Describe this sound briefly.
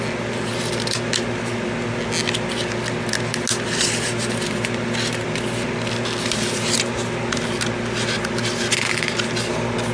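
Plastic CD jewel case being handled and opened: scattered sharp clicks and taps of the hard plastic case, with brief soft rustling of the paper booklet, over a steady low hum.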